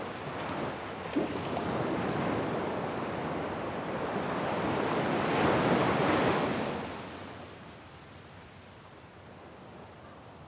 Caleta Portales - Sea waves
Sea Waves recording from the beach close to Caleta Portales.
Recording during the workshop "A Media Voz" by Andres Barrera.
MS Setup Schoeps CCM41+CCM8 in a Zephyx Cinela Windscreen